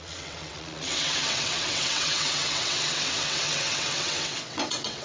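Lemon juice sizzling as it is squeezed over potato pieces frying in a hot steel pan: a steady hiss that starts about half a second in and dies away shortly before the end, followed by a few light clicks.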